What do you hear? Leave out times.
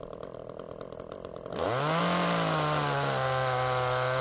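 Echo CS-400 two-stroke chainsaw at full throttle bucking a log into firewood rounds, its engine pitch sagging and recovering as the chain bites into the wood.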